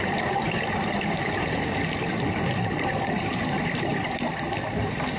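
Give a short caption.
Underwater ambience picked up through a dive camera's housing: a steady hiss and hum.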